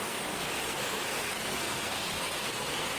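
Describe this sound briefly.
Steady rushing of falling water from a waterfall.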